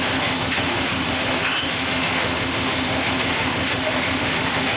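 Large vertical band saw running steadily: a constant mechanical drone with a fast, even rattle.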